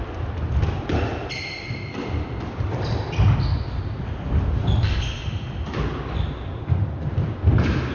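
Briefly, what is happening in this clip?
Squash rally: the ball struck again and again, sharp hits of racket and front wall at an irregular pace, with short high squeaks of shoes on the court floor between them.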